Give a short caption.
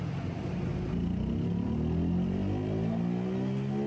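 Motorcycle engine on a chassis dyno making a power run.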